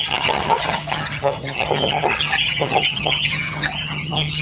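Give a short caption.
Several chickens clucking almost without pause, with many short clicks and taps mixed in.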